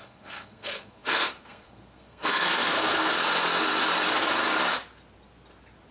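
Power drill running steadily for about two and a half seconds, starting and stopping abruptly, after a few short clicks and knocks of tools being handled.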